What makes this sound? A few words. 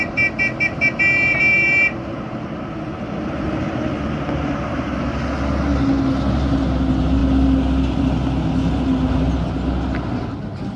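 bus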